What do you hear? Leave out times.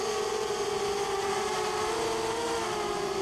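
A hexacopter's six brushless motors and propellers whining in flight.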